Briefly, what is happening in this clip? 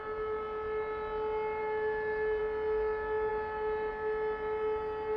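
Several E57 electromechanical motor sirens sounding the German all-clear (Entwarnung) signal: one steady, unbroken tone held at a constant pitch, not rising and falling. Sirens at slightly different pitches overlap.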